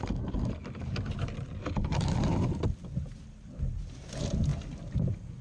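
Cut leafy branches rustling and swishing as they are handled in a small boat, with scattered knocks and one sharper thump about four and a half seconds in.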